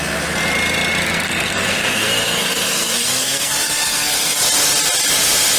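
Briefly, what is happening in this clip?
Handheld gas cut-off saw cutting a concrete paver with its diamond blade.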